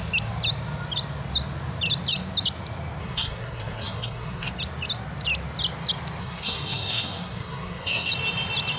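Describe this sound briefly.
Young chickens (chicks) peeping: many short, high chirps scattered throughout.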